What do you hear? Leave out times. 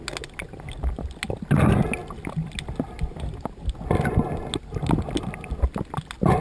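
Water splashing, sloshing and gurgling around a camera that moves between underwater and the surface.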